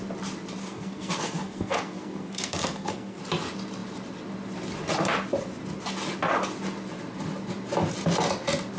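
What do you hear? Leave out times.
Glued-on grille cloth being torn and peeled off a small plastic RCA surround speaker cabinet: irregular sharp crackles and clicks of fabric ripping away from the plastic, coming in quick runs.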